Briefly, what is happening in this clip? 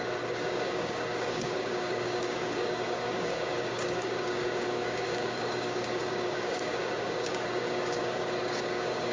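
Steady low room hum, with a few faint, scattered snips of scissors cutting knit fabric along a paper pattern.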